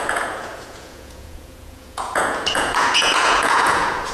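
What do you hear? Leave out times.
Table tennis rallies: the celluloid-type ball clicks off paddles and table in quick strings of hits, four rallies with short pauses between them.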